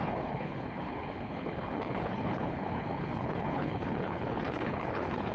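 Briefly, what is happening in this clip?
F-15E Strike Eagle twin-engine jet taking off and climbing away.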